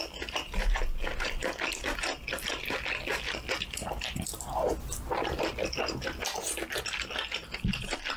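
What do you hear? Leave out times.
Close-miked chewing of a mouthful of spicy octopus fried rice: rapid wet smacking and squelching mouth sounds.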